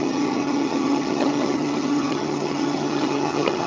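Airport moving walkway running: a steady mechanical hum holding one constant low tone over a faint rumble.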